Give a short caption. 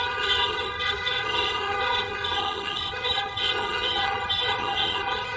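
Many car horns honking at once, long held blasts and shorter toots overlapping in a continuous din, as in a horn-honking protest, over a low traffic rumble.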